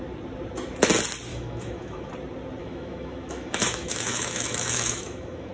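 Electric arc welding on steel chain links: two bursts of the arc, a short one about half a second in and a longer one of about a second and a half starting around three and a half seconds in.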